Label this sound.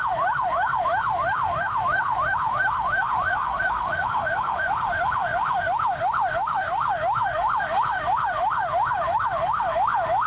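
siren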